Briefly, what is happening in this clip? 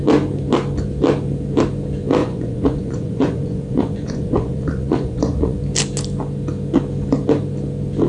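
Close-mic crunching of edible Znamensky chalk being chewed.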